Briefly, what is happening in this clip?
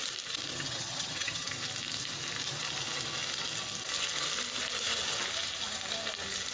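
Pork ribs sizzling in hot oil, a steady crackling sizzle broken by small clicks of metal tongs and spoon against the aluminium pressure-cooker pot.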